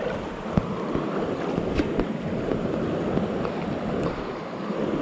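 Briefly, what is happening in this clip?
Fast, shallow river current rushing over rocks, a steady wash of water.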